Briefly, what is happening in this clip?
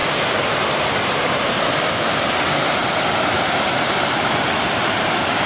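Steady rushing of a man-made waterfall cascading over stepped rocks into a pond.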